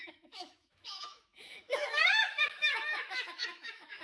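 A man's hearty belly laughter: short breathy bursts, a brief catch of breath about a second in, then a loud rising whoop of laughter about two seconds in that runs on in rapid pulses.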